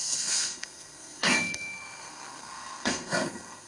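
Metal parts clanking while being handled: a light scraping at the start, then a sharp metal-on-metal knock about one and a half seconds in that rings briefly, and a second knock about three seconds in.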